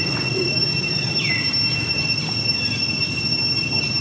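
Steady high-pitched drone of insects, with a few short chirps that glide downward in pitch over it.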